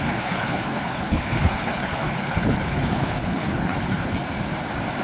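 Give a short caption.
Fire apparatus diesel engines idling steadily, with several short air-brake hisses.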